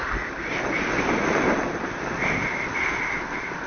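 Wind rushing over the microphone of a camera on a moving bicycle, a steady rumbling hiss that rises and falls.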